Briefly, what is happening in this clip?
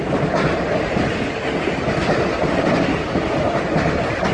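Empty container flat wagons of a freight train rolling past, their wheels clattering steadily over the track with a continuous run of clicks and knocks.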